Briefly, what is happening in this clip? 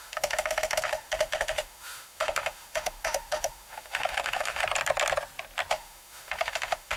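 Fast typing on a Zenith ZKB-150 keyboard with smooth, linear green Alps switches, each keystroke a sharp clack. The board's built-in solenoid-like speaker gives audio feedback with every keypress.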